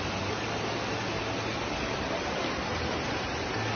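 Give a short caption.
Steady loud rush of floodwater surging down a street, with a faint low hum coming and going underneath.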